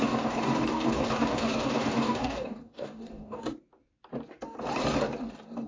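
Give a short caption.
Electric sewing machine stitching a seam through quilted fabric at a 3.0 mm stitch length, with a fast, even stitch rhythm and a motor whine that rises and falls with speed.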